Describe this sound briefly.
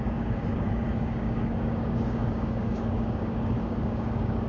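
Diesel truck engines idling, a steady low running sound.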